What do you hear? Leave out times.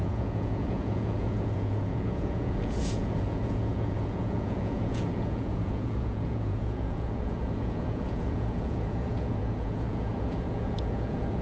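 Diesel locomotive engine running steadily, heard from inside the cab, with a deep, even drone.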